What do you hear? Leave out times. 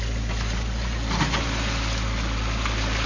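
New Holland excavator's diesel engine running steadily while its bucket works in a stream at a breached beaver dam, with water rushing and splashing through the gap. A few short knocks from the bucket and its linkage come through.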